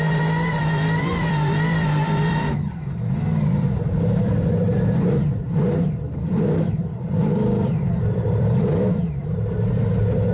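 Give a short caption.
Mega truck's engine revving hard, heard from inside its cab, rising and falling in pitch again and again.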